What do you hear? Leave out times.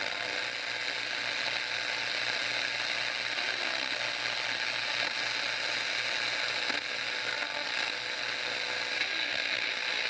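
Steady rush of radio static from a Zenith H845 vacuum-tube radio's loudspeaker, with a low hum that pulses at an even rate beneath it, as the set is tuned off the station's signal.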